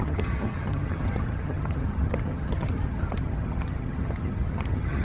Taipingqiao Park, Shanghai - Footsteps
Footsteps, The distant sound of construction sites, Traffic Sound, Binaural recording, Zoom H6+ Soundman OKM II